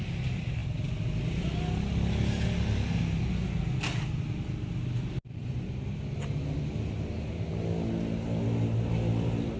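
Motorcycle engines with loud aftermarket open 'brong' exhausts running, a steady low drone that breaks off for an instant just after halfway.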